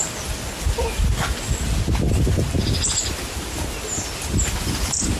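Outdoor forest ambience: a few short, high bird chirps about two and a half seconds in and again near the end, over irregular low bumps and rumble.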